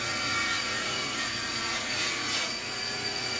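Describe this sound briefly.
Table saw running steadily with a constant high whine while ripping a long board along the fence.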